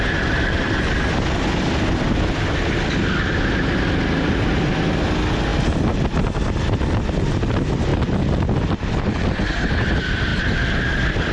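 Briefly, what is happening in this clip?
Sodi SR4 rental kart's 390cc single-cylinder four-stroke engine running hard at race pace.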